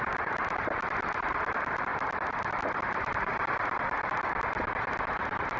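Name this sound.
fireworks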